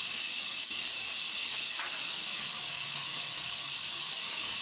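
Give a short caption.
Vertical band saw ripping lengthwise through a thick timber plank: a steady, even hiss of the blade cutting wood, unchanging in level, with a few faint ticks.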